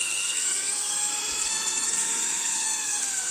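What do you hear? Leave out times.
Electric drill spinning a cigarette pipe clamped in its chuck while the pipe is polished with used velcro sandpaper and green polishing compound.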